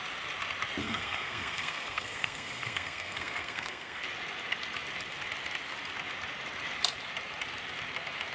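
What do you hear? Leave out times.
Model railway train rolling along the track: a steady rustle of small wheels on the rails, with a few sharp clicks as the coaches pass over rail joints.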